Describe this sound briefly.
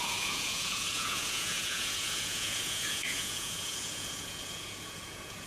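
Sprite poured from a can into a glass jar mug.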